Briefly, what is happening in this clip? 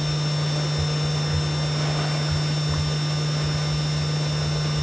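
Steady low electrical hum under faint hiss and a thin, steady high whine, with no distinct sound from the animals.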